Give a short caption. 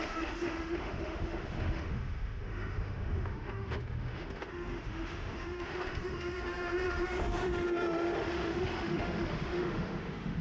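Radio-controlled speedboat's electric motor, running on a 4S LiPo battery, whining at full speed at a steady high pitch.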